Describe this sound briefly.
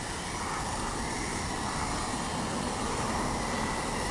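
Steam cleaner jetting steam into a car's interior: a steady hiss.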